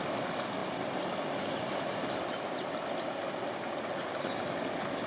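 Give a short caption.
Inland cargo barge passing, with a steady rush of water along its hull.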